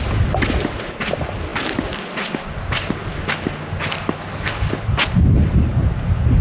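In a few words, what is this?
footsteps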